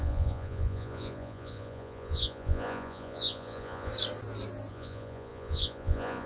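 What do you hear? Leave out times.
Honeybees buzzing at an opened hive, a steady low hum, with many short, high chirps of small birds scattered throughout.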